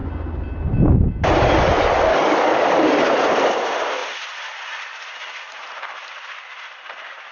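A low rumble, then after a cut about one and a half seconds in, a VIA Rail passenger train of Renaissance coaches rushing past close by with a loud hiss of wheels and air. It is loudest for a couple of seconds, then fades steadily as the train pulls away.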